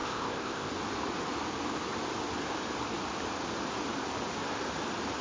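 Steady rush of water from Beaver Meadow Falls, an even, unbroken roar of falling water.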